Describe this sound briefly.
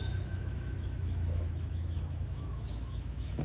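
A few short, high bird chirps scattered over a steady low background rumble.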